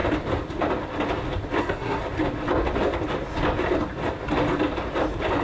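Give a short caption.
Hoover Dynamic Next front-loading washing machine in its wash phase.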